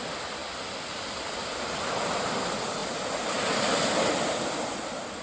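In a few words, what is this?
sea waves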